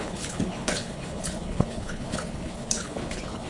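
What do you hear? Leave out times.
Eating by hand from a stainless steel plate: fingers mixing rice and curry give irregular sharp clicks and scrapes against the steel, with wet chewing sounds, over a faint steady hum.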